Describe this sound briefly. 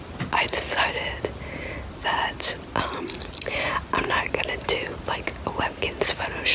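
A person whispering in short phrases with brief pauses.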